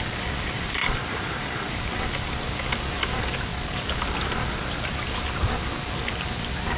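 Steady high-pitched insect chorus, a constant shrill chirring. A sharp click comes right at the start and a fainter one about a second in.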